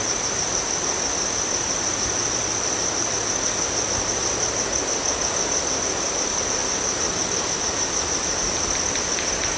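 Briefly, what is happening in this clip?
Crickets trilling in a steady, high-pitched, finely pulsing chorus.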